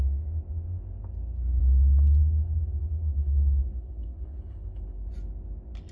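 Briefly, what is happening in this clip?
Light, scattered metallic clicks and clinks as worn clutch friction discs and steel plates are slid off an ATV clutch hub by hand and pried with a screwdriver.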